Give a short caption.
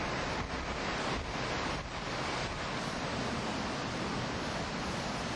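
Hurricane-force wind blowing in a dense, continuous rush, with gusts swelling and easing and buffeting the microphone.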